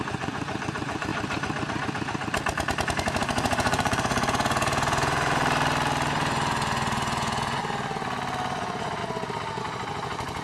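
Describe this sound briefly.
Single-cylinder diesel engine of a two-wheel walking tractor (power tiller) running with a rapid, even firing beat.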